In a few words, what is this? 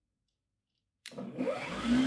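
lawn mower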